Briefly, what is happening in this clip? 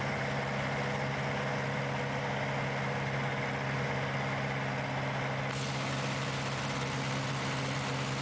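Aeronca 7AC Champion light aircraft in flight, heard from the cockpit: the steady drone of its piston engine and propeller over a rush of airflow.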